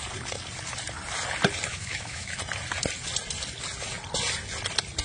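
Hands rubbing and massaging a chili and garlic marinade into raw pork legs: wet squishing and slapping with many small clicks and crackles.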